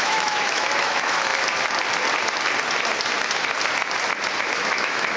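Large stadium crowd applauding steadily, a dense patter of many hands clapping.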